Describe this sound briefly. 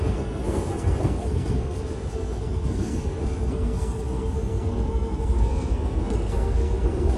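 ÖBB class 4020 electric multiple unit running, heard from inside the passenger car: a steady low rumble of the running gear with a whine that rises slowly in pitch throughout as the train picks up speed.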